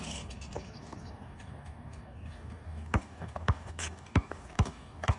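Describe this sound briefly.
Basketball dribbled hard on an outdoor asphalt court.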